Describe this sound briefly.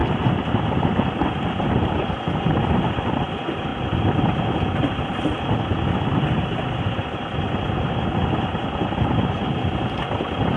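Wind rumbling on the microphone over a boat engine running.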